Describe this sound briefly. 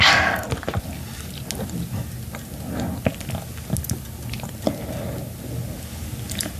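A soda can snapped open.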